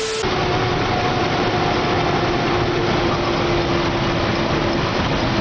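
Steady engine and road noise heard from inside a moving vehicle at highway speed, with a whine that slowly drops in pitch. It starts after a brief gap near the start.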